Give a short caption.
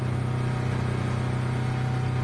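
Denyo ACX140GSS soundproof engine welder running steadily, a loud even engine hum with no change in speed.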